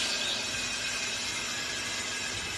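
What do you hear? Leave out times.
Automatic CNC drilling and tapping center running, its spindles cutting metal castings.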